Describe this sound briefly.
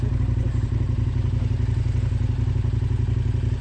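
A vehicle engine running steadily on the move.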